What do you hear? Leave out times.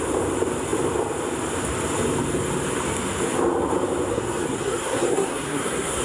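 A loud, steady rumbling noise from the dance's playback track, with no clear tune, lasting the whole stretch.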